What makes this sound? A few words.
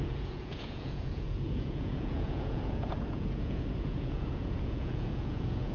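wind noise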